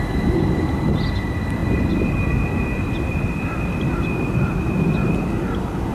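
Low, steady rumble of a freight train going away, with a thin, steady high-pitched whine above it that shifts up in pitch about one and a half seconds in.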